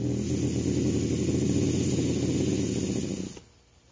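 Bobcat growling at the feeding tongs: one low, continuous growl with a hiss over it, lasting about three and a half seconds and stopping abruptly.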